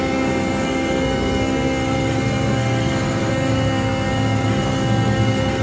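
Large engine lathe, a 1974 Monarch Model 80 with a 50 hp main motor, running with a steady mechanical hum and low drone from its motor and headstock gearing.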